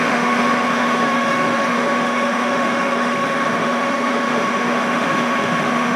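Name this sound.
lathe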